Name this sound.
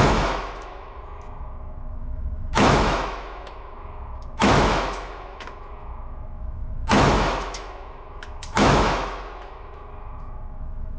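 pistol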